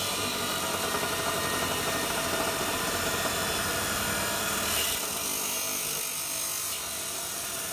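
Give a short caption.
Electric chop saw running, its 14-inch green abrasive cut-off wheel grinding through steel bar with a harsh, hissing grind over the motor's whine.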